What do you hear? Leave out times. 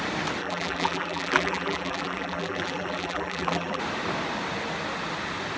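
Steady noise of a crowded, echoing sports hall.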